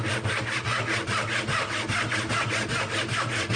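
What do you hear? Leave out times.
Dovetail saw cutting the side of a dovetail tail by hand.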